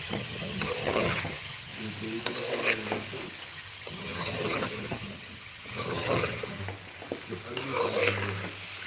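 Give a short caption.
A metal slotted spoon stirring and scraping through potatoes, chicken and beans in an aluminium pot.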